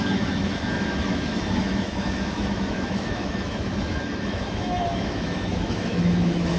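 c2c Class 357 Electrostar electric multiple unit running past, a steady rumble of wheels on rail with a low electric traction hum. About five and a half seconds in it grows louder with a stronger hum as a second train approaches.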